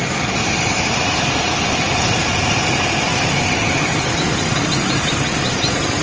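Mitsubishi L200 Triton pickup driving slowly through floodwater: its engine runs steadily under the even rush of water being pushed aside by the vehicle.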